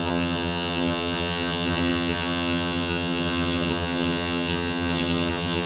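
A motor engine idling steadily, a constant hum that holds one pitch throughout.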